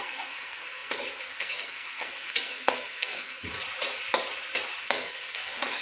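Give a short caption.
Chopped capsicum and sweet corn sizzling in sesame oil in a kadai.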